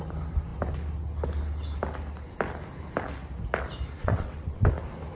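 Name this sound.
footsteps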